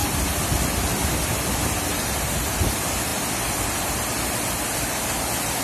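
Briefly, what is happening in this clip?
Fast alpine mountain torrent rushing steadily over rocks, a loud, even roar of white water close by.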